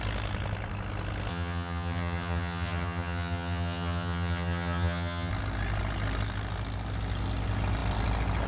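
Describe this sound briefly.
Vintage Caterpillar D6 crawler tractor's diesel engine running loudly and steadily.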